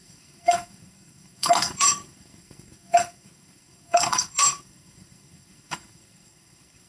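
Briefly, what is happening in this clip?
Large dome-button accessibility switch pressed and released over and over, making sharp plastic clicks with a short ring, about a dozen times at irregular intervals, some in quick pairs.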